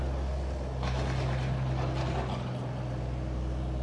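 Diesel engine of a compact wheel loader idling, a steady low hum, with faint voices in the background about a second in.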